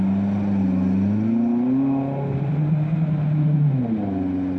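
Small Suzuki four-wheel-drive ute's engine revving hard under load as it churns through deep mud, its pitch rising and falling with the throttle. The note sinks lower for a couple of seconds near the middle, then climbs sharply again about four seconds in.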